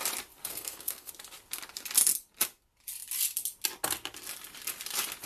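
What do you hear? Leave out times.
Plastic packaging crinkling and rustling as it is handled.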